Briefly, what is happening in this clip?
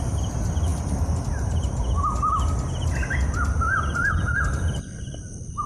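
Outdoor nature soundscape.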